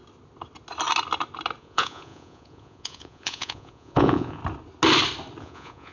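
Small metal clicks and clinks of hand tools on the screws of a Tiger Cub engine's aluminium side cover as the cover is taken off, then two loud knocks about four and five seconds in, the second ringing briefly.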